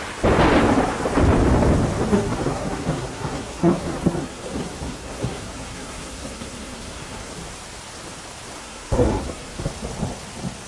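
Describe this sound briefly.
Heavy rain pouring steadily, with three cracks of thunder.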